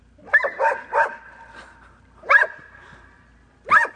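Dog barking at a duck decoy: a quick run of three barks, then two single barks.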